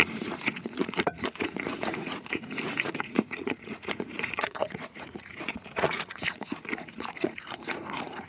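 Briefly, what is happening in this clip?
A person biting into grilled tomahawk steak and chewing it, close to the microphone: a long, steady run of small irregular mouth clicks, starting just after the bite.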